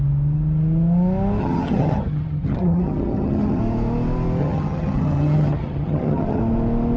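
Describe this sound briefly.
Nissan 350Z's 3.5-litre V6, freshly tuned, heard from inside the cabin pulling through the gears of its manual gearbox.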